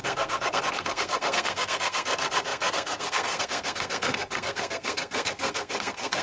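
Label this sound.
sandpaper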